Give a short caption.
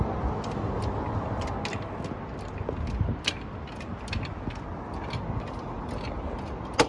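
Steady vehicle and road noise heard from inside a stationary car, with a couple of louder swells. After a sudden cut, outdoor sound from a roadside wheel change, with many short clicks and knocks from tools and wheel work.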